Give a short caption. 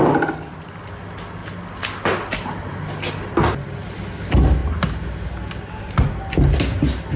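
A blade chopping cow legs on a wooden stump chopping block.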